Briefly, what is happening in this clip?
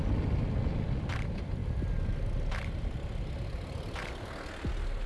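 Suzuki Gixxer 155 single-cylinder motorcycle on its stock muffler, riding and slowing down: engine and wind rumble gradually fading.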